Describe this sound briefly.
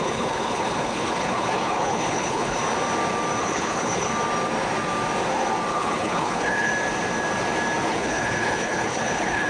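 Steady jet noise heard inside the cockpit of a KAI T-50 trainer in formation flight: the rush of the turbofan and airflow, with a thin high whine that wavers slightly in pitch.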